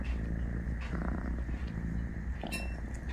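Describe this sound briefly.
British Shorthair cat purring close to the microphone, a steady low rumble, with small clicks and rustles as the cats lick and nuzzle each other's fur.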